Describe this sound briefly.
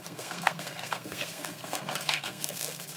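Dried-crust 'iceberg' slime crackling and tearing as fingers press and pull it, a dense run of small crisp crackles.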